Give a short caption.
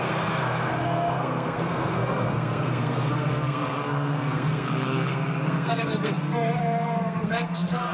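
Several banger racing cars' engines running hard together as the pack races around the track: a steady, mixed engine drone.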